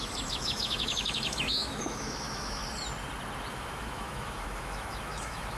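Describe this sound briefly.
Songbirds chirping.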